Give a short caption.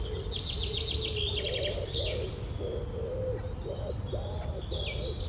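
Small songbirds singing, a busy mix of high chirps and trills, over a steady low rumble.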